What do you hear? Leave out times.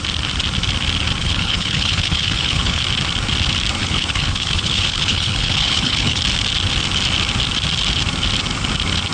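Yamaha Ténéré 700's parallel-twin engine running on the move, under a steady rush of wind over the microphone.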